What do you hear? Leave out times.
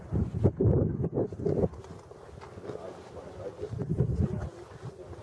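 Wind buffeting the microphone in uneven gusts, a low rumble that swells and drops away, mixed with indistinct chatter of people nearby.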